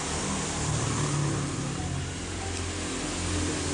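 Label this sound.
spoon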